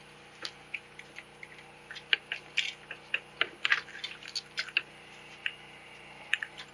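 Irregular light clicks and taps of metal parts as an Arctic Cat APV power valve is twisted and worked loose from the engine's cylinder.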